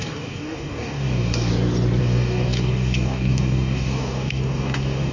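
An engine running steadily with a low hum, getting louder and slightly higher in pitch about a second in, with a few faint clicks over it.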